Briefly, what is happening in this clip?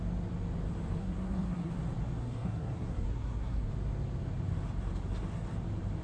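Semi-truck's diesel engine running while driving, heard from the cab with steady road noise.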